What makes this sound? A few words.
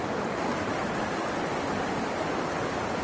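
river rapids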